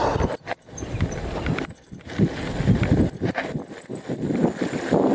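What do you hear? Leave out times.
Mountain bike rolling fast over a dirt and gravel track: the tyres crunch over loose stones and the bike rattles over the bumps. A few brief high squeaks come through.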